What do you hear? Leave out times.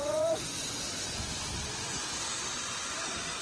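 Zip-line trolley pulleys running down the steel cable: a steady rushing whir with a thin whine that slowly rises in pitch.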